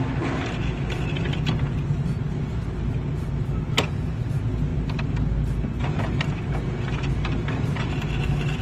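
HP Envy Photo 6255 inkjet printer running its start-up calibration: a steady low mechanical hum with scattered light clicks, and one sharper click about three and a half seconds in.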